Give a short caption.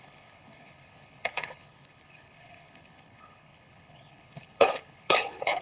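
A metal spatula scraping and knocking against a wok and plate as a fried omelette is lifted out of hot oil, over a low sizzle from the oil. A few sharp clatters.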